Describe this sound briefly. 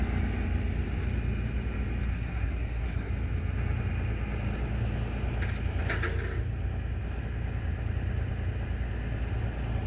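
Heavy tow truck's diesel engine idling, a steady low drone with a constant hum.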